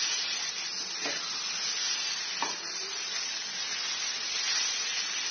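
Ground green-chilli pickle paste sizzling in a nonstick frying pan as it is stirred with a spatula: a steady frying hiss, with a couple of spatula scrapes about a second in and again near three seconds. The paste is being fried to cook off its remaining water.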